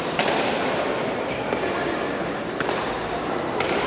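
Pelota ball struck by bare hands and rebounding off the fronton walls in a main nue rally: three sharp smacks spread over the few seconds, over a steady murmur of voices in the hall.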